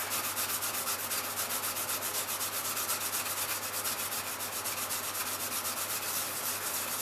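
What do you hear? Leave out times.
Peeled Japanese mountain yam (yamaimo) being grated on a plastic grater: quick, regular back-and-forth rasping strokes.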